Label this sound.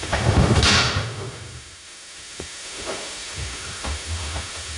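handling noise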